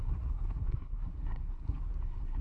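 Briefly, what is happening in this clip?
A vehicle driving on a gravel road: a loud, steady low rumble of engine and road noise with gravel crackling under the tyres.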